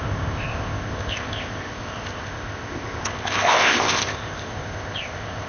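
Hooked carp thrashing at the surface, giving one brief noisy splash lasting about a second, about three and a half seconds in, over a faint steady low hum.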